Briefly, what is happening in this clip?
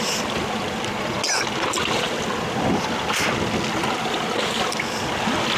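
A small boat on open sea: a steady wash of water and wind around the hull.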